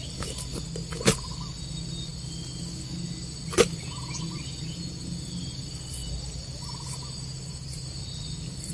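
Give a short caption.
Cassava roots being handled and dropped into a woven plastic basket: irregular sharp knocks and snaps, a dozen or more, over a steady high buzz of insects.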